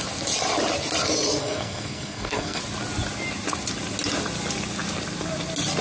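Hot oil bubbling softly in a steel kadai as fried lentil fritters are lifted out in a wire skimmer to drain, with a few sharp clicks of the metal skimmer and spatula against the pan.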